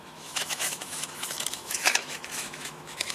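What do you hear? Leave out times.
Plastic blister packaging of a USB flash drive being handled, with bursts of crinkling and rustling.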